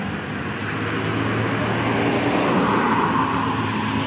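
Road traffic: a car drives past, its engine and tyre noise swelling to a peak partway through, over a steady low engine hum.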